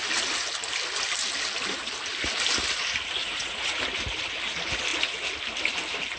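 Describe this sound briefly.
Canal water flowing steadily, an even rushing sound.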